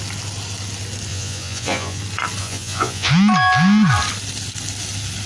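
Chopped shallots, curry leaves and green chillies frying in coconut oil in a clay pot, a steady sizzle, with a spatula scraping the pot a few times. About three seconds in, a louder low call rises and falls twice, lasting about a second.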